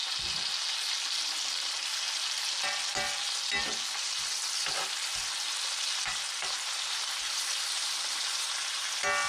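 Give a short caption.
Bacon strips frying in a hot iron frying pan: a steady sizzling hiss of fat, broken by scattered pops and clicks.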